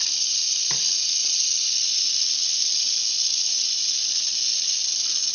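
Mojave rattlesnake rattling its tail in a steady, loud, high buzz that does not let up: the defensive warning of a rattlesnake being handled.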